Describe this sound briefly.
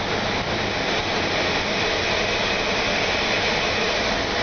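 Air rushing through and around the cockpit of an MDM-1 Fox aerobatic glider in flight: a loud, steady noise with no engine, broken by a few brief knocks.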